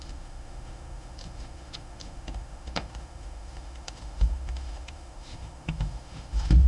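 Small clicks and knocks of hands handling wires, a plastic wire connector and an LCD panel on a workbench, with a louder thud about six and a half seconds in as the panel is moved.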